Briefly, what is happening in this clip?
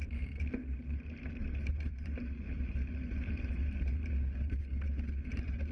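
Mountain bike rolling fast down a dirt forest trail, heard through an action camera mounted on the frame: a steady deep rumble of tyre and wind.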